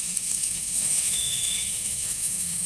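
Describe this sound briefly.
Sliced onions and green chillies sizzling in hot oil in a steel karahi: a steady high hiss with a few faint crackles.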